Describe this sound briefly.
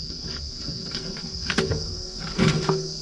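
Steady high-pitched chorus of insects chirring.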